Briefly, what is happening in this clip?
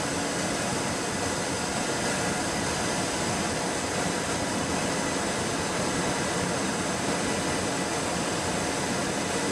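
Jet engine noise running steadily, a dense rush with several steady high whines.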